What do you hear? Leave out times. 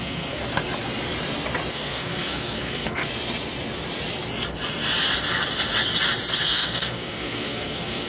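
Surgical implant handpiece drilling with a Lindemann bur into the jawbone, redoing the pilot hole at a corrected angle, under a steady hiss of irrigation spray and suction.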